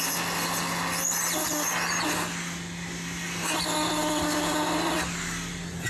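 Hot air rework gun blowing steadily, a continuous airy hiss over a low hum, melting solder paste on a BGA stencil while reballing a phone CPU.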